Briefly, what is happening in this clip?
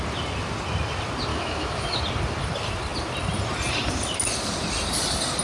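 Small songbirds chirping outdoors: many short, scattered high notes, some sliding.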